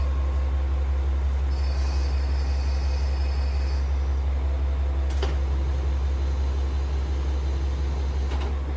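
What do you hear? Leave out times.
KiHa 40-series diesel railcar pulling into the platform and stopping, its diesel engine running with a steady low rumble that grows louder as it draws alongside.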